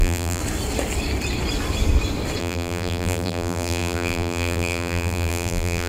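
Outdoor ambience: a steady low rumble and hiss with faint high chirping, and a longer faint chirring tone about two-thirds of the way in.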